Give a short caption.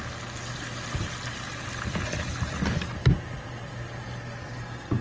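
Water running steadily into a mini portable washing machine's tub from the faucet hookup, filling it for the rinse, over a low steady hum.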